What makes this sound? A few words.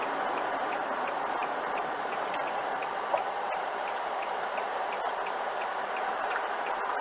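turn signal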